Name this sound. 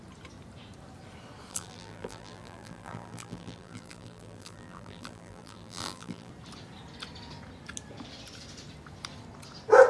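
dog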